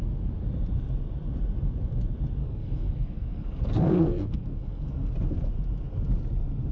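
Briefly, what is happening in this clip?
A Ford F-350's 6.7-litre Power Stroke V8 turbo-diesel running with a steady low rumble. About five brief, louder noises rise over it, spread through the stretch.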